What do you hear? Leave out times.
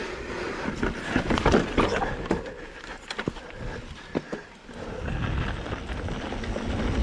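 Mountain bike rolling fast down a dirt trail: steady rolling noise and rattle of the bike over rough ground under a low rumble that swells and dips, with a few sharp clicks and knocks.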